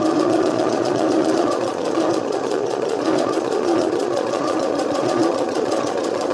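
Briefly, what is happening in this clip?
A Janome computerized sewing machine with a drop-in bobbin stitching through fabric.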